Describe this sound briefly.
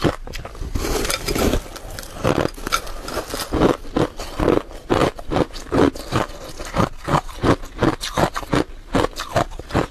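Crushed ice crunching as it is chewed, in a quick steady run of crisp crunches, mixed with the gritty scraping of shaved ice being handled.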